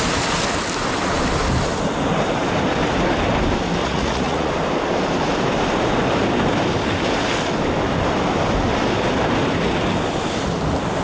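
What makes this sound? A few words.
surf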